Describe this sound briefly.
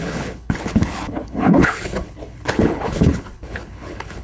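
Cardboard shipping box being handled on a wooden workbench.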